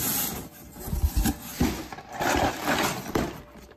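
Corrugated cardboard shipping box being opened by hand: flaps scraping and rustling, with a few knocks as a boxed set is lifted out. The loudest is a sharp knock near the end.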